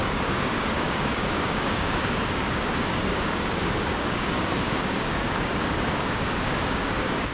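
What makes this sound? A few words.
river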